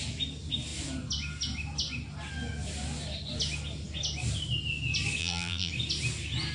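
Small birds chirping in many short, high notes, with a few falling slurred calls, over a steady low hum.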